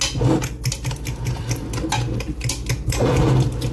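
Utensil stirring and mashing a thick squash and sugar mixture in a metal pot: rapid, irregular clicks and scrapes against the pot.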